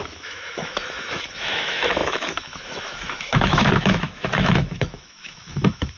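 A plastic storage tote being handled and its plastic lid set on and pressed shut: a few faint clicks, then a run of loud knocks and thumps between about three and four and a half seconds in.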